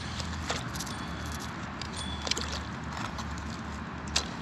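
A magnet-fishing magnet on a rope stirring the water against a canal wall, over a steady low rumble, with three sharp clicks, the loudest near the end.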